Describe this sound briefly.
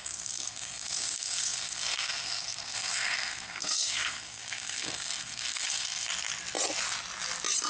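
Noodles being tossed and stirred in a hot iron wok, sizzling as they fry, with the metal ladle scraping the pan and a few sharp knocks against it.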